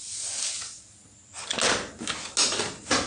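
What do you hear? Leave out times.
Soft rustling and rubbing of a hand working through an animal's fur close to the microphone.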